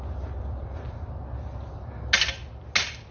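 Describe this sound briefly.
Steel backsword blades clashing.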